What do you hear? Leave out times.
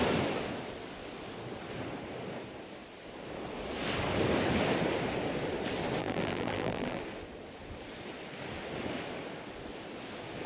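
Ocean surf.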